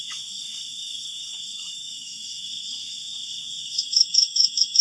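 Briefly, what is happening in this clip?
Night insect chorus: a steady high-pitched buzz.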